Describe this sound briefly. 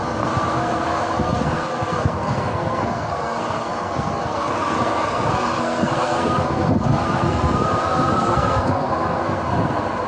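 Electric dirt bike's motor whining.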